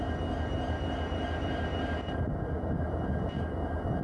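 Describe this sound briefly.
An electric-locomotive-hauled passenger train running into a station, with a continuous rumble and high whining tones.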